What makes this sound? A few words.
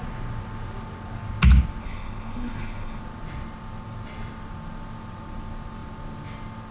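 computer keyboard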